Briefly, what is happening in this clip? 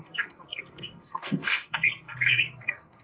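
A budgerigar warbling and chattering in a quick string of short chirps, squawks and whistled notes. It mixes in a mimicked Chinese bulbul call, learned from a person's whistling.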